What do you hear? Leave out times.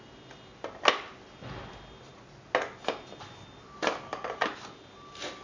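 Plastic LEGO DUPLO bricks clicking and clattering as they are handled, pressed together and set down on a wooden floor.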